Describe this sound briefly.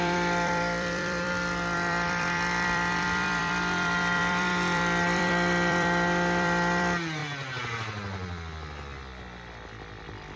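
Small Echo 35cc two-stroke engine on a rice-field trenching machine, pull-started.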